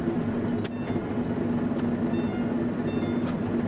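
Steady low hum and rumble of convenience-store background noise, with a few faint short high tones near the middle.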